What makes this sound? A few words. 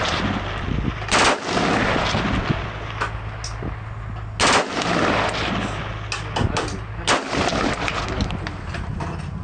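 rifle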